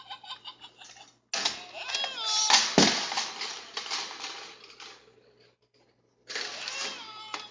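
Green-cheeked conure calling and chattering in rapid gliding, up-and-down squawks, in two bursts with a short pause between them; a sharp knock sounds about two and a half seconds in.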